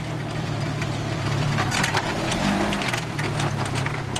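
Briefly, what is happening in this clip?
Polaris RZR XP side-by-side's engine revving up and easing off over and over while driving a rough dirt trail, with tyre, gravel and wind noise underneath.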